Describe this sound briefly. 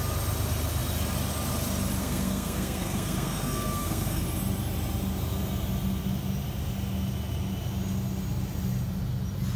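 Freight trains passing close by: first a BNSF diesel locomotive's engine running as it leads a container train past.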